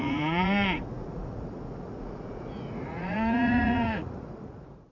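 A cow mooing twice, each moo about a second long: the first rises and then falls in pitch, the second, about three seconds in, holds steady.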